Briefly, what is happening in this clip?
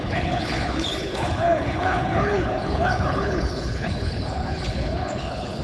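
A basketball dribbling and bouncing on a hardwood gym floor, amid the echoing voices of players and spectators in a large hall. A few short, high-pitched squeaks cut through now and then.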